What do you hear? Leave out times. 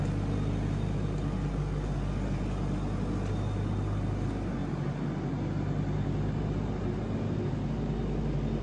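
Volvo wheel loader's diesel engine running loud and steady.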